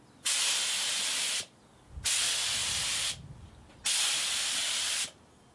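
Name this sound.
spray gun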